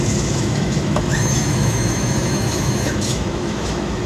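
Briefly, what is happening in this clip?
Gas burner of a small boiler running steadily, a constant mechanical hum and rush, as the boiler builds pressure after a smooth start on gas.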